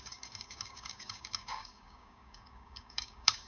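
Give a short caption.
Sparse small metal and plastic clicks and light scrapes as a laptop's copper heatsink is handled into place and its small screws are tightened.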